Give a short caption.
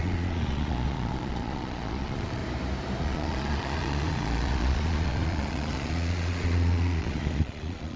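Motorcade cars driving past one after another without sirens.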